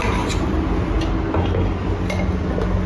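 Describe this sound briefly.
A metal spoon clinking and scraping against a steel mixer jar as thick ground masala paste is scooped out into a plastic strainer.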